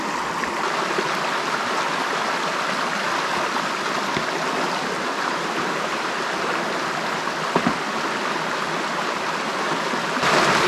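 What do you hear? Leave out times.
Shallow river running over rocks, a steady rush of water through small riffles.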